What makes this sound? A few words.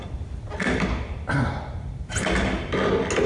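milling machine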